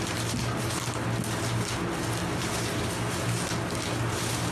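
Cane Corso puppies' paws and claws tapping and scrabbling on a plastic toddler slide and the newspaper under it: scattered light clicks, most in the first two seconds, with softer scuffling near the end.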